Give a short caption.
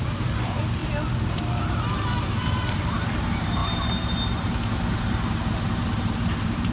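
Parade vehicles' engines running as they roll slowly past, a steady low hum, with indistinct voices of onlookers over it.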